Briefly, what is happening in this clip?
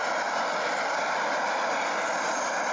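Model jet's small kerosene-burning turbine engine running with a steady rush and a thin, very high whine.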